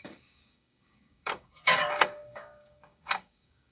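Steel spanners clinking: a few sharp clicks and clanks as an open-end wrench is picked out and set onto a brake hose fitting. The loudest clank, about two seconds in, rings briefly.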